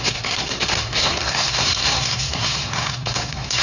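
Loose paper receipts, labels and tickets rustling and crinkling as they are fanned through and shuffled by hand, in short irregular crisp rustles.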